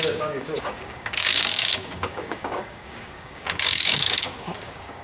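Ratcheting socket wrench clicking in three separate strokes, each about half a second long, as the bolts of a steering stabilizer bracket are tightened down.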